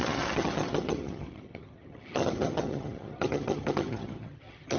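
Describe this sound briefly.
The Treasure Hunter firework firing shot after shot into bursts overhead. Each group of loud pops comes in a quick rapid run, with short gaps between the groups.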